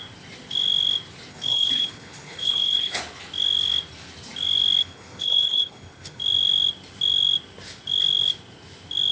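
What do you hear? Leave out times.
Tree cricket stridulating with its wings raised.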